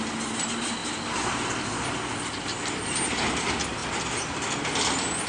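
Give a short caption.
Heavy truck diesel engines running as lorries manoeuvre through a hairpin bend.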